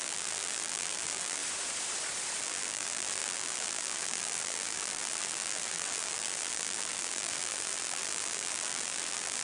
pohorje waterfall from above - pohorje waterfall from the base
the waterfall recorded from another small bridge crossing directly under its base